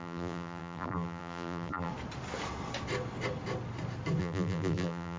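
A hand working a bandsaw's blade and blade guides: a soft knock, then a sharper click a little over one and a half seconds in, followed by a run of light ticks and rubbing of metal parts.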